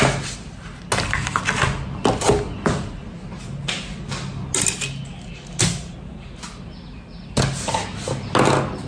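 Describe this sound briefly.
Plastic takeaway containers, chopsticks and placemats being set down and handled on a wooden table: a string of irregular clicks, knocks and light rattles.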